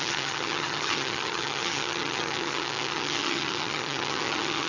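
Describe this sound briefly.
Large floor fan running with a steady whir and hum.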